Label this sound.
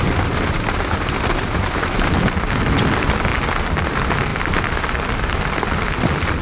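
rain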